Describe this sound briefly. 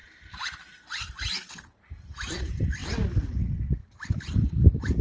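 Wind buffeting the microphone in irregular gusts. Under it, a Traxxas TRX-4 RC crawler on Traxx snow tracks drives through snow, its electric motor and gears whining and changing pitch as it speeds up and slows down.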